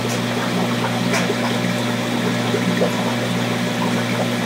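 Aquarium filter pump running with a steady low hum, and water trickling.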